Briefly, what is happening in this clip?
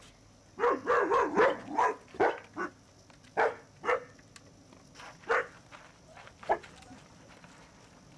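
German shorthaired pointer puppy, about six weeks old, barking in short yaps.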